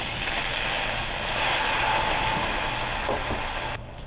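A loud kitchen fan running with a steady rushing noise and a low hum, over steak frying in a pan. The fan noise cuts off suddenly about three and a half seconds in, leaving the quieter sizzle of the pan.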